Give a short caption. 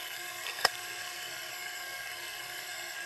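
A steady high-pitched electrical whine.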